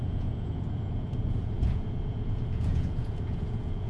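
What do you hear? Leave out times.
VDL Citea LLE 120 low-entry city bus idling at a standstill, its engine running with a steady low rumble and a faint high whine. A few short clicks come through.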